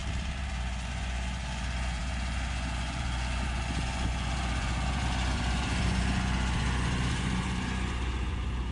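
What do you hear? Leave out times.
John Deere 2850 tractor's diesel engine running steadily under load while it pulls a disc harrow through worked soil.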